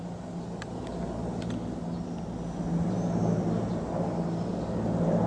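Low-flying military helicopter, a steady low drone of rotor and engine that grows louder about two and a half seconds in.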